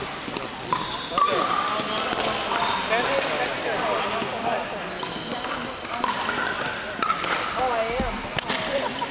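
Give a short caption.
Pickleball rally: repeated sharp pops of paddles striking the plastic ball and the ball bouncing on a hardwood floor in a large gym, over a steady background of people's voices.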